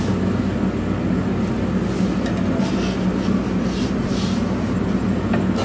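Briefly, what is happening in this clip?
Steady low mechanical hum over an even rushing noise, with a few faint light taps.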